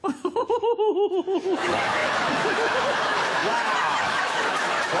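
A person laughs in a quick run of short bursts, then about two seconds in a studio audience breaks into loud, sustained laughter and applause.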